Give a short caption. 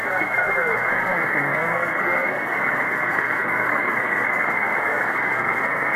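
SDRplay RSPduo receiver tuned to the 160-metre ham band at 1.930 MHz, giving loud, steady static hiss through a narrow voice filter.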